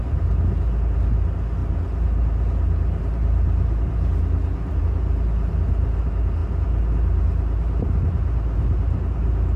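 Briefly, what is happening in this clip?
Fishing boat's engine running steadily underway, a loud, even drone.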